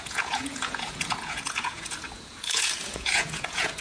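Giant panda chewing bamboo: a quick run of crisp crunches and cracks, with one louder crack a little under three seconds in.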